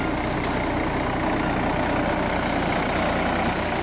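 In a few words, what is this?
bus engine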